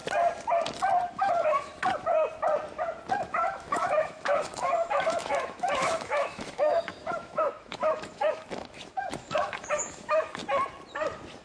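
A pack of beagles baying on a rabbit's track, a rapid string of short, repeated calls from several dogs, with sharp clicks scattered among them.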